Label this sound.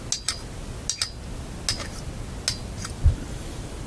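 magnet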